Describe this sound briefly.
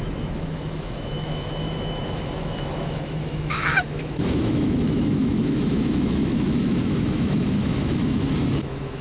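Kodiak 100's Pratt & Whitney PT6A turboprop engine and propeller running steadily, heard from inside the cabin during approach and landing on a grass strip. The sound comes in several cut-together stretches that jump abruptly in level.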